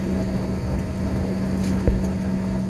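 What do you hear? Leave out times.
Steady airliner cabin noise while taxiing after landing.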